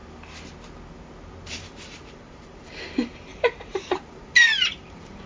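A baby squealing with excitement: a few short squeaks about three seconds in, then a high squeal that falls in pitch, and a loud shriek starting near the end.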